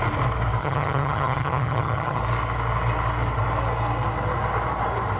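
The Mirage volcano show erupting: a loud, steady, deep rumble from the show's sound and its gas fire effects as the flames flare up along the volcano's rim.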